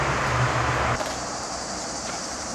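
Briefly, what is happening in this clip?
Outdoor background noise of traffic and wind on the microphone, changing abruptly several times.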